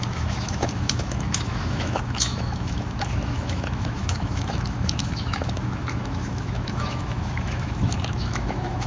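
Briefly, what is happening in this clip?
A dog licking and lapping raw egg out of a stainless steel bowl.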